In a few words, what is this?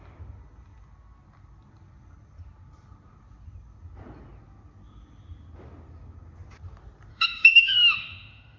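monkey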